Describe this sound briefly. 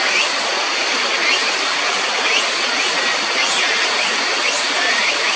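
Steady rush of flowing water.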